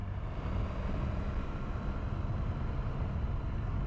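Cruiser motorcycle engine running steadily, with a heavy low rumble, as the bike sets off.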